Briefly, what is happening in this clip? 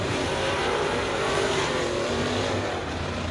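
A field of dirt late model race cars running laps on a dirt oval, several V8 engines revving at once.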